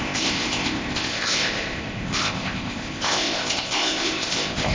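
2D CNC wire bending machine feeding and bending steel wire: steady mechanical running with low hums, metal clinks, and several spells of hissing noise a second or two long.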